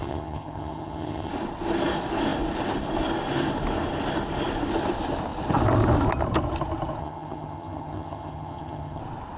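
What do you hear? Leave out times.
Water rushing along the hull of a First 30 sailboat under sail, with wind on the microphone.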